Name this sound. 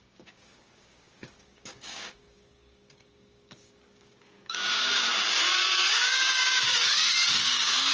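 drill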